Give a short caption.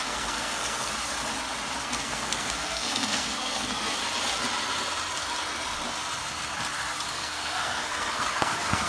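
Toy train set running round a loop of plastic track, its small locomotive motor and wheels making a steady running rattle.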